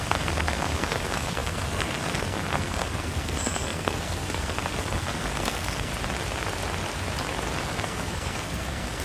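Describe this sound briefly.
Steady rain falling and pattering on surfaces.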